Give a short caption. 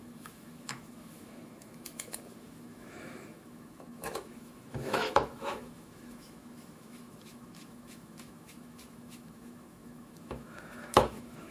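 Small clicks, scrapes and taps of a hex driver and small bolts being handled and screwed into a carbon-fibre quadcopter frame plate, coming in scattered clusters with a few louder knocks.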